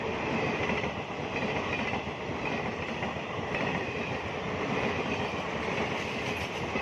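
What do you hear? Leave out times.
Electric locomotive passing close by.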